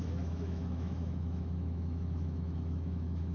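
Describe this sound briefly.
Bus engine and drivetrain running steadily with a low hum as the bus drives along, heard from inside the passenger saloon, the pitch rising and falling gently with the throttle.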